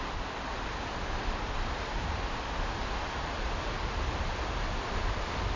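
River water rushing through rapids, a steady even wash of noise, with gusts of wind rumbling on the microphone.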